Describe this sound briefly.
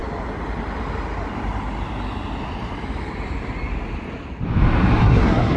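Steady rushing outdoor noise.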